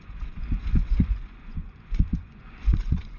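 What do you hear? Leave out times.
Specialized Big Hit downhill mountain bike ridden fast over a rocky gravel trail: a steady hiss of tyres on loose stone, broken by frequent heavy thumps and clatter as the wheels and suspension strike rocks.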